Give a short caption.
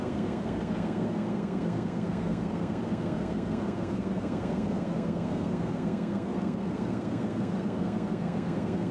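Steady hum of a standing NJ Transit multilevel commuter train's onboard equipment running, unchanging throughout.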